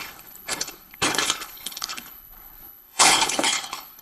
FX SaSc Glass Tiles Shatter Crash
Glass Tiles Shatter Crash
Crash, Glass, Shatter, Tiles